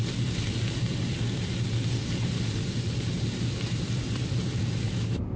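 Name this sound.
frying food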